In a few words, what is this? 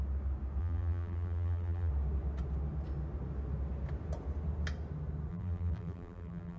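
wheel hub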